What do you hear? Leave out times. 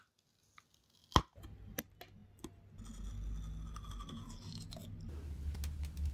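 Close-miked ASMR eating: a string of short clips of biting and chewing.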